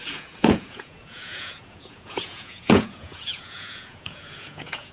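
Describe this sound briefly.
Paperback books being handled: covers and pages rustling and sliding, with three sharp knocks.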